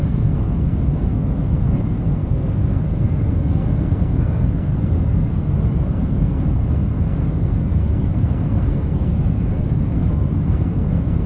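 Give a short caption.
Cabin noise of a Boeing 747-400 in its initial climb after takeoff: jet engines and rushing air heard through the cabin as a steady, loud low rumble.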